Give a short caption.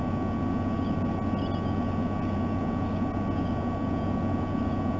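Steady low rumble and electrical hum from the nest camera's microphone, with a faint constant high whine.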